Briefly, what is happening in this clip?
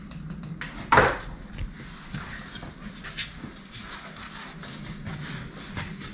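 A car alloy wheel is handled and lifted onto the rear hub.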